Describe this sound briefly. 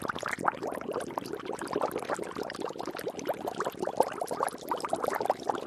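Water splashing and bubbling continuously: a dense, steady stream of tiny pops and crackles with no letup.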